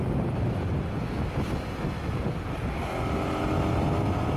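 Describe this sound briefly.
Motorcycle engine running while riding at speed, under heavy wind rumble on the microphone.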